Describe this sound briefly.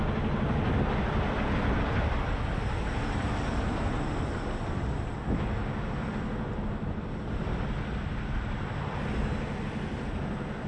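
Semi truck's diesel engine running steadily at low speed, heard from inside the cab while the tractor-trailer is backed into a parking spot.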